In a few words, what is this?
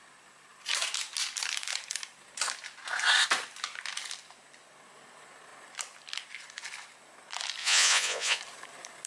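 crinkling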